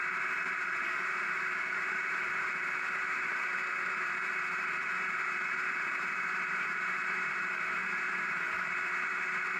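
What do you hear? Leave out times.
Stihl chainsaw running at high revs while carving a small log.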